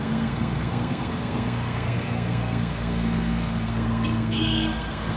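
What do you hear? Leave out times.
Engines of classic cars running steadily as a line of them drives slowly past.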